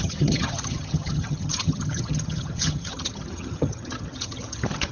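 Fishing net being hauled by hand over the side of a wooden outrigger boat: water dripping and splashing off the mesh, with scattered short taps and knocks. Wind buffets the microphone.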